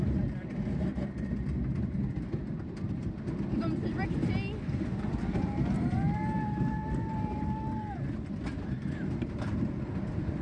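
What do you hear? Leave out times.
Wooden roller coaster train running along its track, heard from on board as a loud, continuous rumble of wheels on rail.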